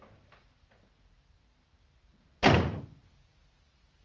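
A door slams shut once, sudden and loud, about two and a half seconds in, after a few faint clicks.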